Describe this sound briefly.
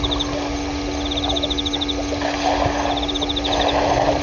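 African elephants drinking at a waterhole.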